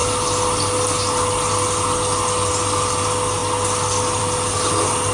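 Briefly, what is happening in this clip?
Hot spring water pouring steadily from a stone spout into a stone onsen tub, with a steady hum beneath it.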